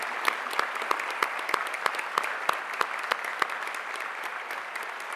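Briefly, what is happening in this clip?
Audience applauding steadily.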